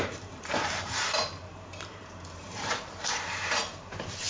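Chef's knife slicing raw chicken breast on a wooden cutting board, the blade knocking against the board about seven times at an uneven pace.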